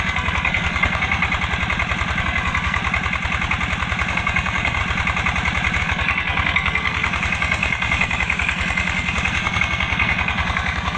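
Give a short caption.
Single-cylinder diesel engine running steadily with an even, fast thudding beat, belt-driving a well water pump.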